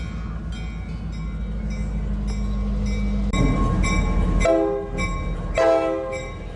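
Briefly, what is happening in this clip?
Norfolk Southern diesel locomotives running past with engines rumbling and a bell ringing at a steady pace.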